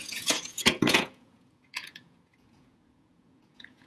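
A cluster of light clicks and knocks in about the first second, from a compact eyeshadow palette case being handled, then a few faint ticks.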